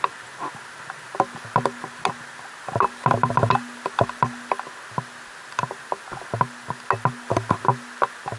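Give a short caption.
Footsteps over the stones of a shallow rocky stream: irregular sharp clicks and knocks of shoes on rock and loose stones knocking together.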